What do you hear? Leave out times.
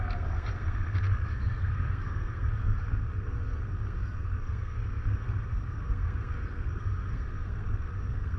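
Wind rushing over the camera microphone in paraglider flight.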